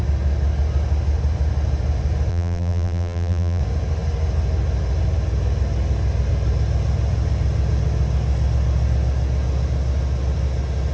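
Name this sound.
locomotive engine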